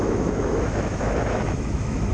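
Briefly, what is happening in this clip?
Riding noise from a camera on a moving motorbike: wind buffeting the microphone over a steady low rumble of engine and road.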